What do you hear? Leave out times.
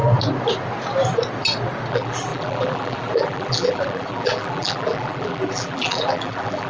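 Close-up eating sounds: wet lip smacks and chewing, and fingers mixing and squishing rice and curry on steel plates, as scattered soft clicks.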